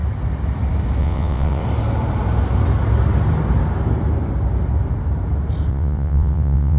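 Steady low rumble of road traffic, swelling around the middle as a vehicle passes. Near the end come a couple of short, high-pitched sounds.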